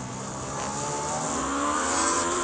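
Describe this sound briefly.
Onboard sound of racing superbikes' inline-four engines at speed, with wind rush. The Yamaha's engine note rises and falls through the corners.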